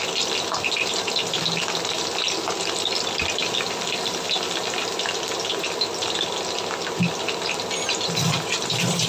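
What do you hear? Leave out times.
Battered onion flower stalks deep-frying in hot oil in a wok: a steady sizzle full of small crackles and pops.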